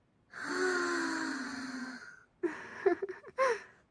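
Young women's voices blowing softly into the listener's ear: two long, breathy exhalations, then a few short, voiced breaths about two and a half seconds in.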